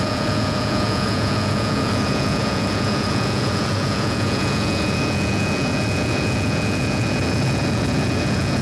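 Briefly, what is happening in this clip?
Helicopter in flight heard from inside the cabin: a loud, steady engine and rotor noise, with several steady high whines over a low rumble.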